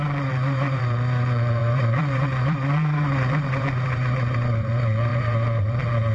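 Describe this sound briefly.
Yamaha YZ85's 85 cc two-stroke single-cylinder engine running hard while riding a dirt trail, its pitch rising and falling again and again as the throttle is worked.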